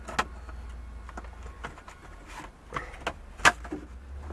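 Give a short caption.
Scattered clicks, taps and light rattles of plastic dashboard trim and its wiring being handled.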